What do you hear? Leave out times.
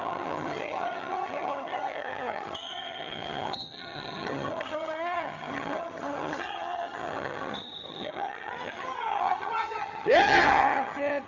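Spectators' voices shouting and talking in a gymnasium during a wrestling bout.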